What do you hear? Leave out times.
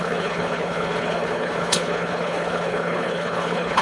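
Film projector running with a steady mechanical hum.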